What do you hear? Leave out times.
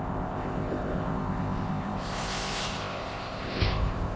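Road traffic.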